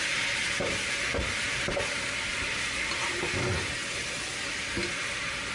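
Ground beef sizzling as it browns in a hot pot, stirred with a utensil that scrapes and knocks against the pot every second or so.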